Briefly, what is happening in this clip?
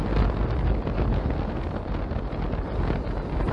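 Strong storm wind buffeting the microphone over the steady rush of a boat running through rough water.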